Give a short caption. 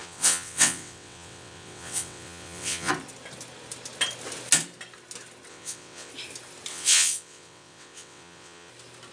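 Scattered metallic clinks and clatters of long steel tongs and parts being handled at an open electric heat-treat furnace, over a steady low hum.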